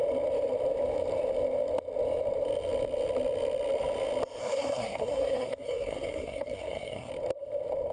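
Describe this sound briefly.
Steady loud rushing noise of a cyclocross bicycle being ridden in a race, heard up close, with scattered sharp knocks as it rides over bumps.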